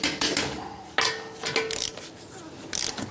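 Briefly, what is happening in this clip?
Torque wrench on a 22 mm socket ratcheting in short groups of sharp clicks as the wheel's lug nuts are tightened to 94 foot-pounds, one nut after another.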